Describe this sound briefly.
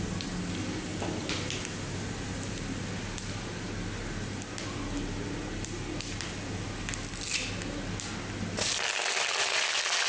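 Tempering seeds crackling with scattered pops in hot oil in an aluminium kadai.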